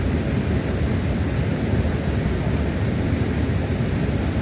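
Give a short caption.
Steady rush of a fast-flowing river at a waterfall: an even, unbroken water noise.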